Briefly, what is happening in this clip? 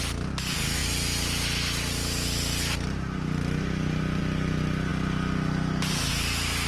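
Gas pressure washer with a Subaru engine running steadily while its 40-degree tip sprays water onto a shad on a wooden board, blasting off the scales. The hiss of the jet comes and goes in about four long spells as the trigger is squeezed and released, and the engine note shifts between them.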